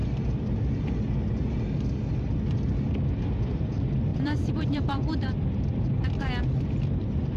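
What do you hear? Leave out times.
Steady engine and tyre noise of a car driving on a wet road, heard from inside the cabin.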